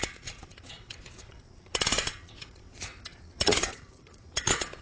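Chain binder being cranked on a steel chain stretched diagonally across a steel frame: four short bursts of metallic clicking and chain clinking as the chain is tightened to pull the frame into square.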